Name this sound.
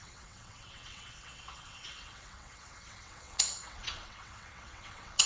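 computer mouse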